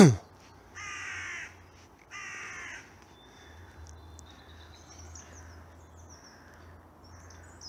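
Two harsh caws from a crow-family bird, which the walker takes for a rook, about half a second in and again a second and a half later. Faint high twittering of small birds follows.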